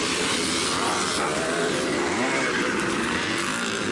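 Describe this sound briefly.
A pack of vintage motocross motorcycles racing, several engines overlapping as they rev up and down through the gears and corners.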